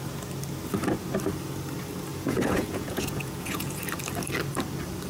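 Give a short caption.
Cat biting and chewing the cardboard edge of a cat scratcher.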